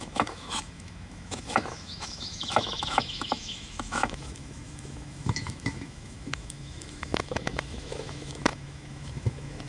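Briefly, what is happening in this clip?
Knife slicing an onion on a wooden cutting board.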